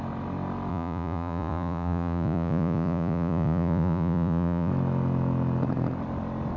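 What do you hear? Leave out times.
2018 KTM 790 Duke's parallel-twin engine through its stock exhaust, heard from the rider's seat while under way. The revs rise and fall with throttle and gear changes.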